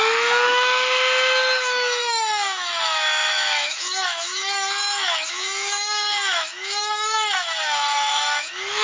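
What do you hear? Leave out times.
Handheld high-speed rotary tool grinding down a broken-off bolt stub on a steel motorcycle frame: a high whine whose pitch dips each time the bit bears into the metal.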